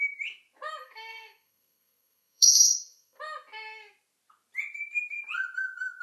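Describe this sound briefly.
African grey parrot whistling and calling.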